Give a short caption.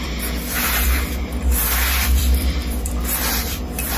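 Fingers rubbing butter into crushed biscuit crumbs in a stainless steel bowl.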